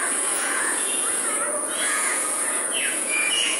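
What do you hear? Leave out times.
Birds calling in short, repeated cries over a steady high-pitched hiss.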